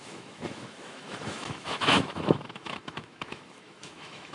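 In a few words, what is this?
rustling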